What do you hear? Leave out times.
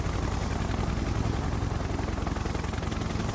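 Helicopter rotor chopping steadily, a fast even beat of blade thumps over a low engine drone.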